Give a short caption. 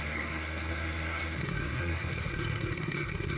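Small all-terrain vehicle engine running steadily under way on a dirt road.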